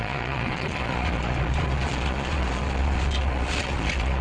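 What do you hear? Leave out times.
Steady low mechanical drone, like a running engine or motor.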